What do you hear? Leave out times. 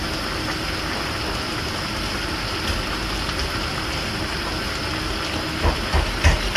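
Cabbage, cauliflower and carrots sizzling steadily in a frying pan on a gas stove.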